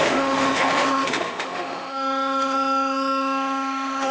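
Battery-electric rear-load garbage truck's hydraulic bin lifter running with a steady whine while it empties a wheelie bin of recycling into the hopper. The contents clatter and crash into the hopper for the first second and a half, and the whine briefly drops away about two seconds in.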